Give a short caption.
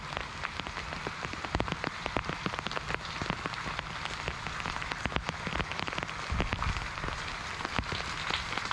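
Light, steady monsoon rain falling without let-up, with many single drops ticking on surfaces close by.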